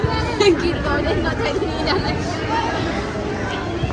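Overlapping chatter and calls from players and spectators at an outdoor football match, with a brief louder sound less than a second in.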